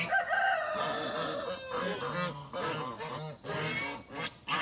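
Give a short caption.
A flock of African geese honking and calling in many short repeated calls.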